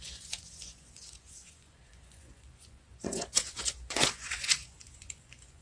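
Mostly near silence with faint paper rustles and ticks, then a few louder rustles of paper being handled about three and a half to four and a half seconds in.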